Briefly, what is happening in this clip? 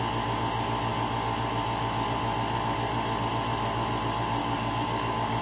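Steady mechanical hum of a running appliance motor, made of many steady tones, with a few short clicks from dishes and a plastic water bottle being handled.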